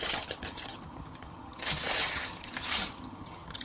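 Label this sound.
card pack wrapper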